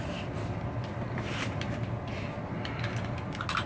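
Cardboard parts box being handled and opened: faint rustling and scraping, with a few light clicks near the end.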